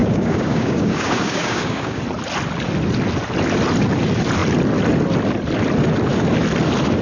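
Steady wind buffeting the microphone over choppy sea water splashing against a moving pedal kayak.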